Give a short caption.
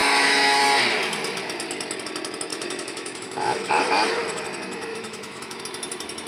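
Stihl BG 86 leaf blower's two-stroke engine being test-run.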